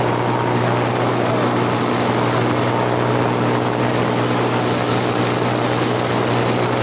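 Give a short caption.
Piston engine and propeller of a single-engine high-wing light aircraft droning steadily, heard inside the cabin.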